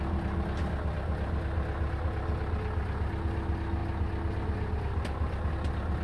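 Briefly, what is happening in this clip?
Scania R 500's 15.6-litre V8 diesel engine idling steadily.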